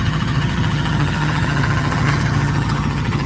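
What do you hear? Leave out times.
Quick G1000 two-wheel hand tractor's engine running steadily at an even pitch as it tills a flooded rice paddy on cage wheels.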